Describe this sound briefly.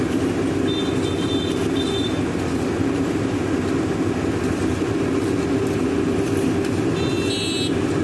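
Manitou TLB 844S backhoe loader's diesel engine running steadily close by, with a few brief horn toots from passing traffic.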